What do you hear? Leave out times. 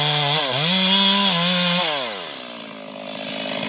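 Two-stroke Stihl chainsaw at full throttle sawing through the base of a thick tree trunk.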